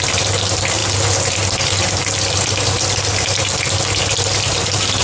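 Chicken pakoras deep-frying in hot oil in a steel kadai: a steady sizzle peppered with many small pops and crackles.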